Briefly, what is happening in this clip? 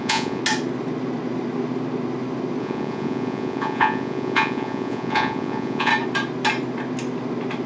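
A torque wrench tightening the upper control arm shaft bolts on a 1963 Chevy C10 front end.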